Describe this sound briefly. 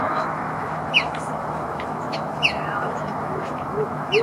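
Western bluebirds calling.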